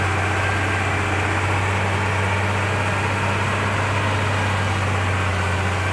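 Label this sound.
truck engine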